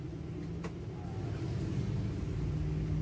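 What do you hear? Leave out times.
A bus engine and its road noise heard from inside the passenger cabin: a steady low drone.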